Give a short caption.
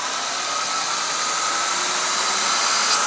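Belt grinder running with a large contact wheel fitted: a steady motor-and-belt whine over a rushing hiss, slowly rising in pitch and getting louder as it speeds up.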